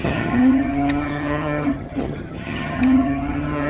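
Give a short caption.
Rams in a packed flock bleating.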